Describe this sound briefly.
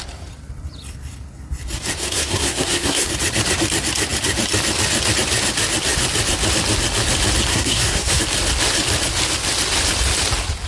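Hand pruning saw (Hutz) cutting through a small orange-tree branch in a steady run of quick back-and-forth strokes.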